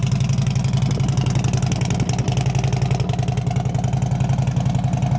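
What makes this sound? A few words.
motorcycle engine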